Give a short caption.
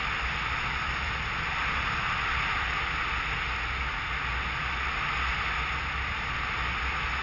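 Steady rush of airflow over the helmet camera's microphone during a speedriding flight.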